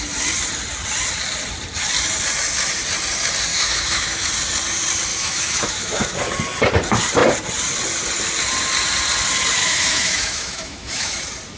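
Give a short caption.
Small electric motors and plastic gears of a LEGO Technic forklift whirring as it drives and works, running in stretches that start and stop several times.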